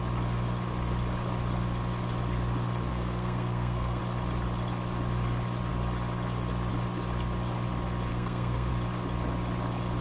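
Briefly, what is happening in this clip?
A steady mechanical hum with an even rushing hiss over it and a slow, regular pulsing low down, like a running pump or motor.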